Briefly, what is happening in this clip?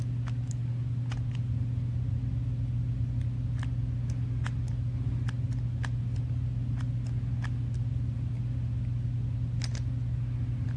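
Small scattered plastic clicks and taps from a Zone Lúinor L5 Beyblade Burst top handled in the fingers.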